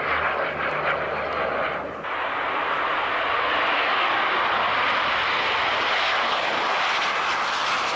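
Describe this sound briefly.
Twin-turboprop transport flying past, its propeller drone sinking slightly in pitch.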